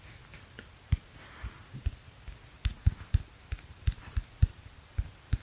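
Finger taps on a smartphone touchscreen while typing on the on-screen keyboard: about a dozen short, irregular taps, each a soft thump with a faint click, starting about half a second in.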